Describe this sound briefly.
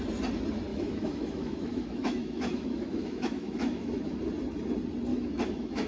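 Bangladesh Railway intercity passenger coaches of the Benapole Express rolling past close at speed: a steady rumble of wheels on rail, broken by repeated sharp clicks as the wheels cross rail joints.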